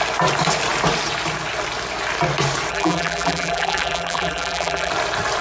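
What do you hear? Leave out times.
Chicken pieces sizzling steadily in a skillet in the juices they have given off, stirred with a wooden spatula that scrapes and knocks against the pan at irregular moments.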